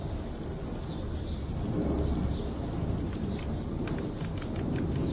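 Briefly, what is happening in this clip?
Mixed park-and-office ambience: small birds chirping in short, evenly repeated notes over a steady low rumble.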